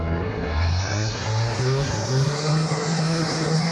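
Diesel engine of a Volkswagen drag-racing truck revving at the start line. Its pitch climbs in steps from about half a second in, then holds high, with a high wavering whistle over it.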